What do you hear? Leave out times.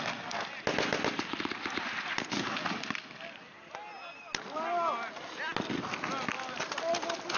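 Bursts of automatic gunfire.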